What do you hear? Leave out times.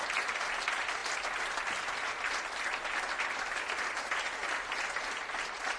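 Audience applauding steadily, many hands clapping at once, after an organ piece has finished.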